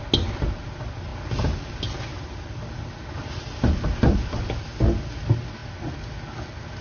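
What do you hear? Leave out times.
Noodles, egg and bean sprouts stir-frying in a stainless steel wok: a steady sizzle broken by irregular clanks and scrapes of metal utensils against the wok.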